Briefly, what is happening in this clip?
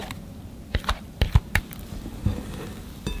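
Spatula folding thick sponge-cake batter in a glass bowl: soft wet scraping and squelching.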